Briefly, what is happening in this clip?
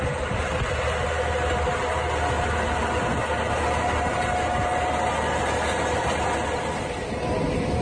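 Tractor engine running at a steady speed, driving PTO-powered farm machinery.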